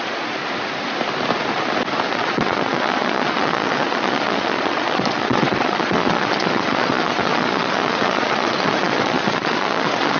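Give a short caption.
Steady rain falling on surfaces.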